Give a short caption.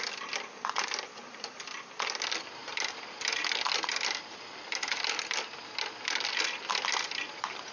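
LEGO Great Ball Contraption module running: small plastic balls clicking and clattering in quick, irregular clusters as they roll down Technic beam ramps and drop through the mechanism.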